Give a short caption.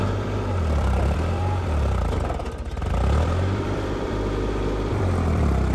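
Heavy diesel engine running, its speed rising and falling again and again.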